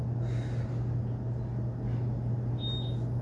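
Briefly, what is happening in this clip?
A steady low hum.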